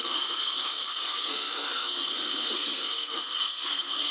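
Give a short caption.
NSK VARIOS ultrasonic scaler with a G8 tip running while scaling calculus off teeth: a faint, steady high hiss with a thin high whine.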